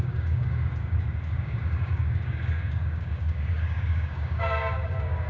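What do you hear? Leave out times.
Horn of a CSX SD70MAC diesel locomotive sounding for a grade crossing.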